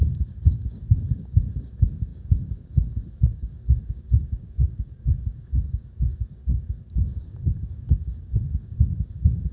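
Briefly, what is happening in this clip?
Human heartbeat heard close against the body: a steady run of low thumps.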